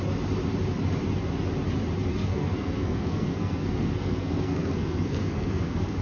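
Steady low mechanical hum and rumble of background machinery such as room air conditioning, even throughout, with a few faint light clicks.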